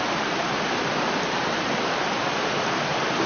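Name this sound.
stream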